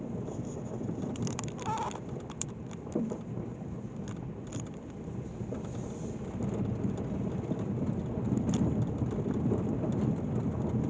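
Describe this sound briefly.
Vehicle tyres rolling over a gravel road: a steady low rumble with a scatter of small crunches and pops from the stones.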